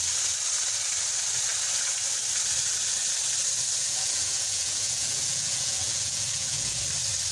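Freshwater eel frying in hot oil: a steady sizzle.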